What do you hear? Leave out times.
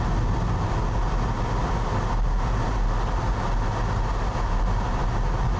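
A car's engine and tyre noise heard from inside the cabin while driving: a steady, loud low rumble with no clear changes.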